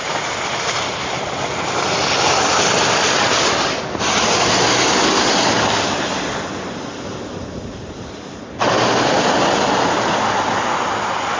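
Mercedes-Benz E-Class All-Terrain driving by on a wet, slushy road: a hiss of tyres through slush over a low engine hum, swelling as the car passes and fading as it moves away. The level dips briefly a little before halfway and jumps up suddenly about eight and a half seconds in.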